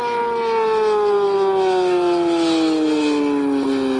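Yamaha R6 sport bike's inline-four engine running at high revs on track, its note sliding steadily down in pitch as the bike goes past. It grows louder in the first second and fades a little near the end.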